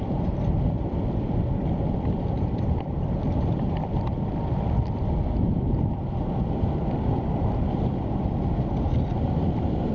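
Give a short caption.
Steady, loud wind rushing over the microphone of a camera on a bicycle coasting down a descent at speed, with a steady tone running under the rush.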